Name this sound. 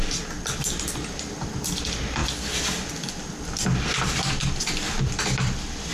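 saw chain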